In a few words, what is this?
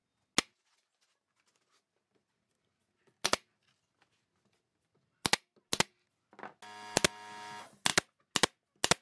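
nail gun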